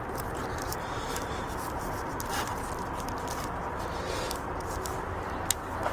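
Light handling noises, small scrapes and a few faint clicks, as hands work on the opened drill battery charger's transformer and wiring, over a steady background hiss and hum.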